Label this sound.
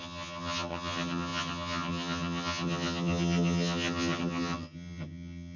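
motorbike engine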